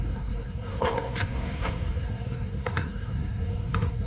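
A few light clicks and taps from clicking a MacBook Air's trackpad and handling a small USB ethernet adapter. The loudest is a single sharp click about a second in.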